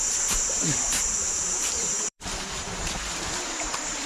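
Steady high-pitched chorus of insects over the low rush of a river. The sound cuts out for an instant a little past halfway, then returns with the insects fainter.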